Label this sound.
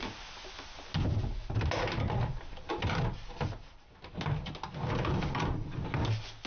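wood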